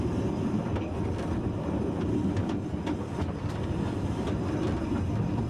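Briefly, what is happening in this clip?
Narrow-gauge railway coach running along the track: a steady rumble with irregular clicks and knocks from the wheels on the rails.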